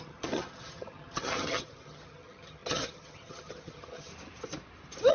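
Cardboard shipping box being opened by hand: flaps pulled apart and cardboard rubbing and scraping in several short bursts, with a few light clicks.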